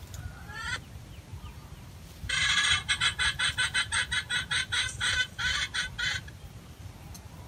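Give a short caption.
A wild junglefowl chicken clucking.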